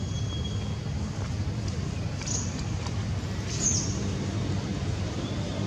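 Outdoor ambience: a steady low rumble with faint, brief bird chirps about two and a half seconds in, again a second later, and near the end.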